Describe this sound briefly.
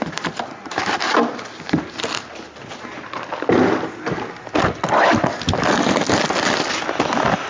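Cardboard hobby box of trading card packs being opened and emptied by hand: packs and box flaps scraping, rustling and knocking against each other in irregular bursts.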